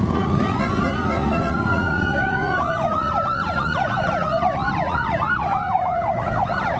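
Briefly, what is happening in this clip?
Several emergency-vehicle sirens sounding at once.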